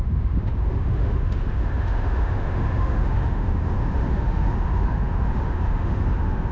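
Car driving along with the window open: a steady, loud low rumble of wind and road noise rushing in at the window, with a faint steady whine above it.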